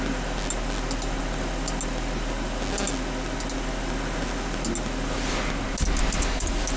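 Computer keyboard and mouse clicks: scattered light clicks over a steady low hum, with one louder click about five and a half seconds in. Near the end the hum cuts out to near silence.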